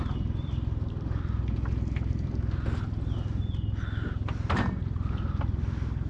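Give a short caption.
Small boat's outboard motor idling steadily.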